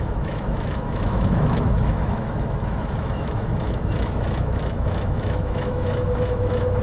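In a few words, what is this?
ferry engine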